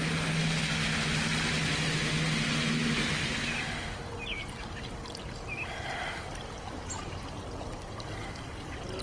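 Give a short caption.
Outdoor pond ambience.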